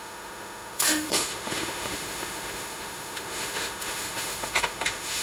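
Bow being shot at a deer: a sharp crack of the string's release about half a second in, then a second crack about a third of a second later as the arrow strikes, followed by fainter scattered clicks.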